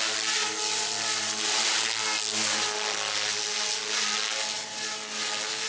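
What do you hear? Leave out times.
Electric SAB Goblin 420 RC helicopter flying aerobatics: a steady whine from the brushless motor and drive under the rotor sound, with repeated swells of blade whoosh as it flips and passes.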